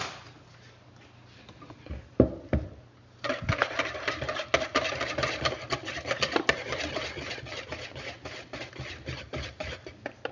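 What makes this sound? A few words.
flour bag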